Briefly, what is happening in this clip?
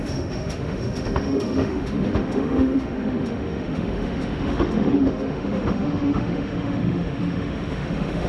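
Railway passenger coaches of a steam-hauled train rolling past close by: a steady rumble of wheels on the rails with scattered knocks over the rail joints.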